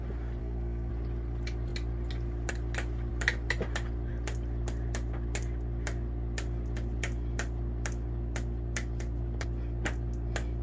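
Irregular light tapping clicks, a few a second, over a steady low hum.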